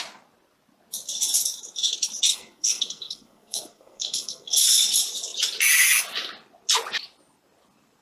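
Close rustling and scratching of fishing tackle being handled, in short irregular bursts, loudest about four to six seconds in.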